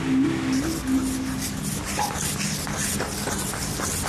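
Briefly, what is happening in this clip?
Hurried footsteps and the rattle of a wheeled hospital stretcher trolley pushed across a tiled floor: a quick run of short, sharp ticks and knocks.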